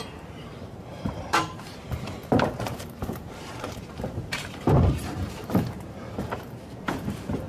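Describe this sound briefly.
Sped-up time-lapse sound of deck boards being cut and handled: rapid knocks, clatters and clinks.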